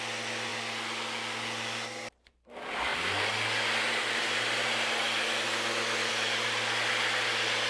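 Random orbital sander running on the epoxied cedar-strip interior of a kayak hull, with a shop vacuum hooked up for dust extraction: a steady motor hum under a broad sanding hiss. It cuts out briefly about two seconds in, then resumes, the motor note climbing back up to speed.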